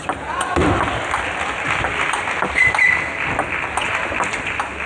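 Table tennis rally: the ball clicking back and forth off bats and table, a few hits a second, with one louder knock just under a second in, over a low hall murmur.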